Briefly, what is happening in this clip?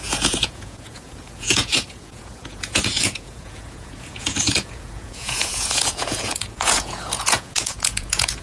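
Hands handling glossy photocards and paper and plastic packing materials: short crisp rustles, crinkles and clicks as cards are shuffled and laid out.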